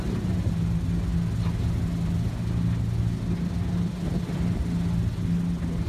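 Engine of a rigid inflatable boat running steadily under way: a low, even drone.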